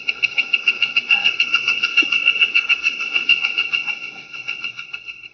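Northern flicker giving its long call: a fast, even series of high, loud "wik" notes, about seven a second, for over five seconds, fading over the last second before it stops.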